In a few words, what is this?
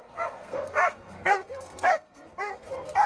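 dog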